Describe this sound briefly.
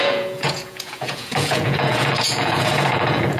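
Small metal parts clinking and clicking as a wheel is fitted onto a generator frame's axle with a washer and pin.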